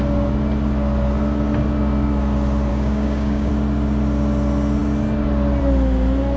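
Caterpillar 306 mini excavator's diesel engine running steadily while the machine digs and dumps clay, heard from the operator's seat. The engine note dips briefly about five and a half seconds in as it takes a hydraulic load, then recovers.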